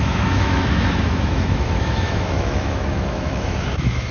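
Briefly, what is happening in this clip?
Road traffic rumbling past.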